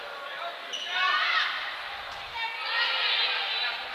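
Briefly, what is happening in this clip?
Volleyball rally in a gym: players and spectators calling and cheering, with sharp smacks of the ball being hit and bouncing on the hardwood floor.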